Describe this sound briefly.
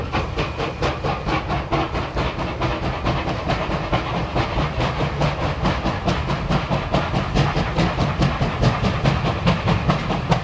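NSW steam locomotive 3801, a C38 class Pacific, working tender first up a grade with slippery rail.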